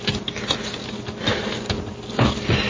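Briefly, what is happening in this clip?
Hands kneading sticky sourdough pretzel dough in a mixing bowl: irregular soft squishing and patting, with scattered light knocks of the hand against the bowl.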